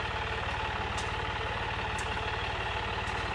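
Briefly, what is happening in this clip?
Diesel engines of a JCB 3DX backhoe loader and a John Deere tractor running steadily.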